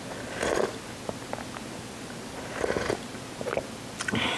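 A short slurp as broth is sipped from a spoon, about a second in, then a few softer mouth sounds and small clicks as the spoon goes back into the bowl near the end.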